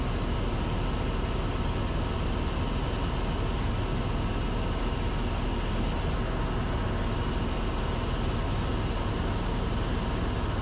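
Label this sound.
helicopter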